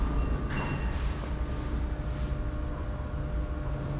cologne - bonn, airport, automatische tuer
soundmap: köln/ nrw
automatische tür im zugangsbereich von der parkebene, abends
project: social ambiences/ listen to the people - in & outdoor nearfield recordings - listen to the people
5 June 2008